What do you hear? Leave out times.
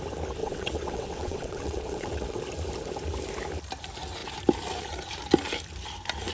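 A utensil stirring and scraping bhuna khichuri in a large metal pot over a wood fire, the rice frying and sizzling with sharp scrapes against the pot.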